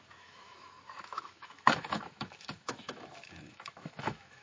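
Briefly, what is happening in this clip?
Plastic interior trim being pulled off by hand, with an irregular run of sharp clicks and knocks from the trim panels and their clips.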